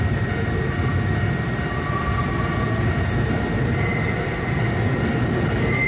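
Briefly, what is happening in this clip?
Steady low rumble and hum from the railway for most of the time.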